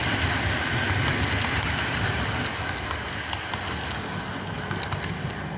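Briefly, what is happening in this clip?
OO gauge model freight train, a Bachmann Class 66 locomotive hauling Accurascale HYA hopper wagons, rolling past on the layout track: a steady rumble with rapid small clicks of wheels on the rails.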